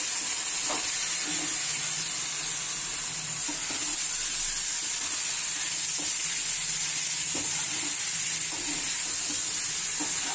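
Raw chicken pieces sizzling steadily in hot oil in a metal kadhai as they start to fry. A spatula scrapes and knocks against the pan now and then as the chicken is stirred.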